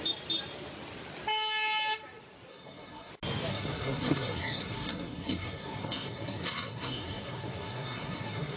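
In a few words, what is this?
vehicle horn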